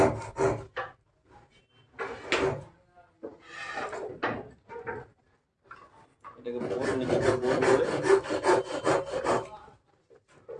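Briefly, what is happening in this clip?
Wood being rubbed down by hand in several bursts of rough strokes with short pauses between them.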